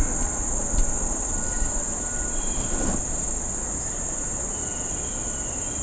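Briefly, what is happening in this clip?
Steady high-pitched drone of insects in late-summer woodland.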